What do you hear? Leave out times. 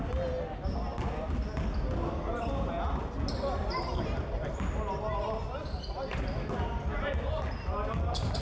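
A basketball bouncing on a hardwood court and the voices of players in a large, echoing sports hall.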